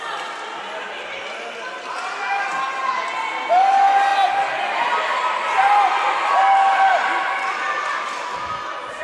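Game sounds in a wheelchair basketball hall: a basketball bouncing on the hardwood court amid a steady murmur of crowd and players, with three short held calls in the middle.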